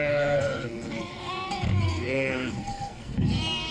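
Livestock bleating: several drawn-out calls one after another, some overlapping, with two dull thumps about two and three and a half seconds in.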